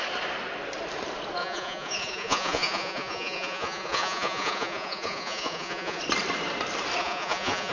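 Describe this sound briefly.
Badminton hall ambience: frequent sharp clicks of rackets hitting shuttlecocks from several courts, short squeaks of court shoes, and voices, all echoing in the large hall.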